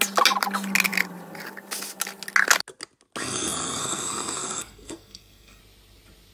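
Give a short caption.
Water running steadily into a stainless steel pot of freshly picked wild garlic leaves as they are washed by hand.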